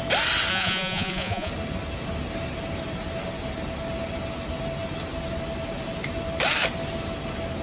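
Cordless drill/driver spinning in short bursts as it drives in the small mounting screws of a gas water heater's micro switch. There is one burst of over a second near the start, then two quick ones about six and a half and seven and a half seconds in, each rising and falling in pitch as the motor spins up and stops. A steady faint hum runs underneath.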